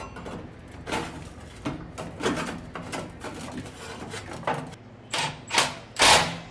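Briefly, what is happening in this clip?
Stainless steel exhaust pipe clinking and knocking as it is worked onto the exhaust.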